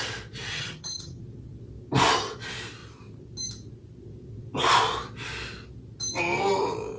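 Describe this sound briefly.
A man breathing hard through push-ups.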